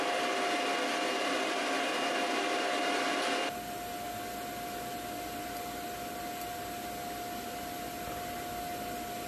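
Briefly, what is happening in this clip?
Steady rushing blower noise with a constant whine from a foundry blower running during a molten-iron pour.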